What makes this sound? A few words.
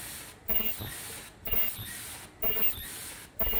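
mask machine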